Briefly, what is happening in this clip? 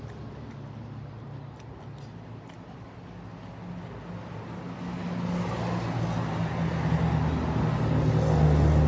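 Motor vehicle engines passing, in two long swells.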